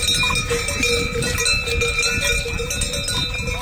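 Cowbells ringing and clanging continuously, over a steady low rumble.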